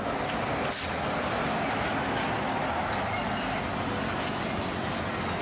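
Hino diesel tanker truck driving past on a highway: steady engine and tyre noise, with a short hiss about a second in.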